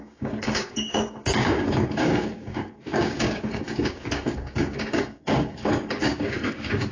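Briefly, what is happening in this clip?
An old cone-style shower tap, seized on, being worked loose by a gloved hand: irregular squeaks, scrapes and knocks of the metal tap and its fittings.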